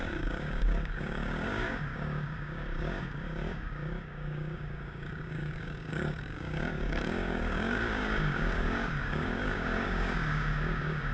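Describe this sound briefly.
2007 Yamaha YZ450F four-stroke single-cylinder dirt bike engine revving up and down as it is ridden hard over a motocross track, heard from a helmet-mounted camera with wind rush. A few sharp knocks and clatters come through.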